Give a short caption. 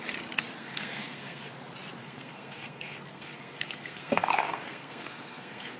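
Aerosol can of satin black spray paint hissing in a quick series of short bursts as a coat is laid on a bike stem.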